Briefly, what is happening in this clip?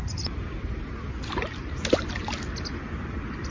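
Shallow water sloshing a few times around rubber boots as someone shifts and steps in it, over a steady low rumble.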